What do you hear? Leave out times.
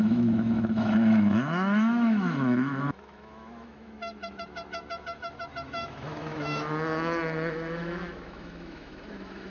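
Fiat Punto Super 1600 rally car's 1.6-litre four-cylinder engine revving hard, its pitch climbing and dropping with each gear change as the car passes at speed.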